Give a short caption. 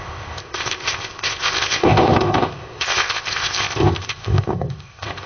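Beef steak searing in hot oil in a frying pan.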